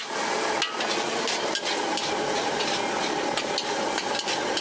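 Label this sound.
wok spatula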